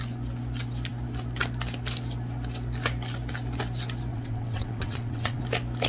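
Tarot cards being shuffled by hand: a quick run of soft, irregular clicks and riffles over a low steady hum.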